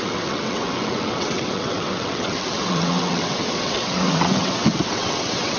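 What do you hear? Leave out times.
Steady, even hiss of outdoor background noise.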